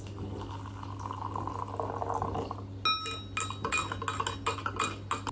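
Water poured into a cut-glass tumbler over instant coffee granules. About two and a half seconds in, a metal spoon strikes the glass, then stirs with a rapid run of ringing clinks for about two and a half seconds, and oat milk starts pouring in near the end. A steady low hum runs underneath.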